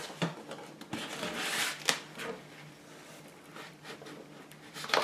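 Rustling, clicks and knocks of DJI Goggles and their packaging being handled, with two louder knocks: one a little over one and a half seconds in and one near the end.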